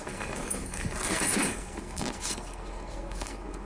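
A square insulated delivery backpack being handled and opened out: its nylon shell and foil-lined insulation rustle, with a louder rustle about one and a half seconds in and a couple of light knocks after it.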